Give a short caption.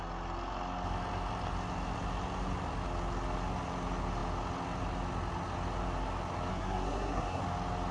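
Diesel engine of heavy earthmoving machinery running steadily.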